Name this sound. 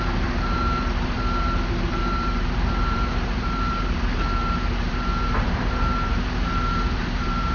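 reversing alarm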